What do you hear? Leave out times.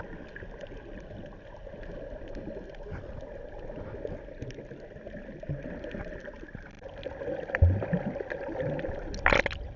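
Muffled underwater water sound heard through a submerged camera, with gurgling and sloshing from a snorkeler swimming over a reef.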